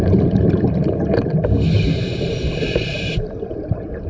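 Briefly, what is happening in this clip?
A scuba diver breathing through a regulator underwater.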